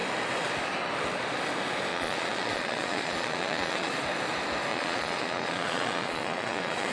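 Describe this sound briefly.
Propane torch flame burning with a loud, steady hiss, heating a brass-tube-to-steel joint to draw the silver solder around it.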